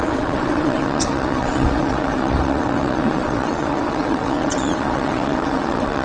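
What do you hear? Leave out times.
Car engine idling steadily with an even hum.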